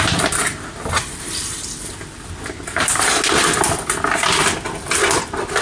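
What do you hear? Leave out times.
Hands handling and rinsing a raw salmon fillet at a kitchen sink.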